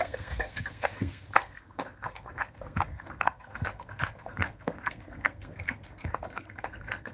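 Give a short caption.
A chow chow chewing its food from a bowl.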